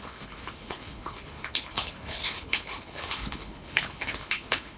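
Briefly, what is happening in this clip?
Origami paper crinkling and rustling as it is folded by hand into a masu box: irregular clusters of short, soft crackles as the creases are pressed and the flaps worked.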